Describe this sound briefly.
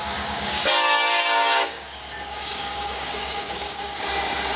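Norfolk Southern EMD SD70ACe diesel locomotive sounding its air horn.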